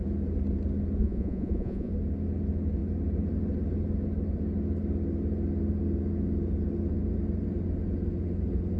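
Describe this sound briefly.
Car driving along a road, heard from inside the cabin: a steady low rumble of engine and tyres with a steady engine hum.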